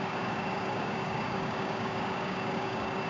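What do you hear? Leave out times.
Steady flight-deck noise of an airliner in a climb: the rush of air past the cockpit and the drone of engines and systems, with a steady mid-pitch hum and a faint high whine that comes and goes.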